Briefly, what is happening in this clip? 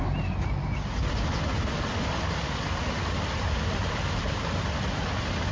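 Water falling over a small stone weir.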